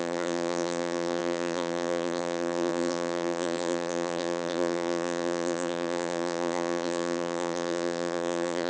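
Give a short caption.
Aquarium water circulating: a steady trickling, bubbling hiss from the tank's filter and aeration, with a steady hum underneath.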